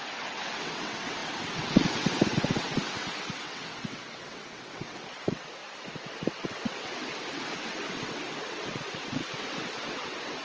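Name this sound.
ocean waves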